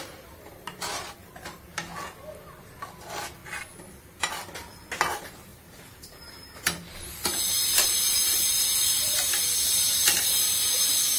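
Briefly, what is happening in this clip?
A flat spatula stirring fish curry in a wok, with scattered knocks and scrapes against the pan.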